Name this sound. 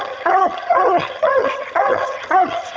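hound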